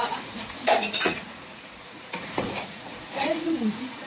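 Wooden spoon stirring chunks of chicken and vegetables in a metal cooking pot, with two sharp knocks of the spoon against the pot about a second in.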